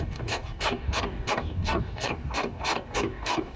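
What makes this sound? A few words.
ratchet wrench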